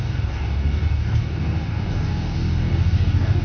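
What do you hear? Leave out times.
Diesel engine of a KiHa 40 railcar heard from inside the passenger cabin.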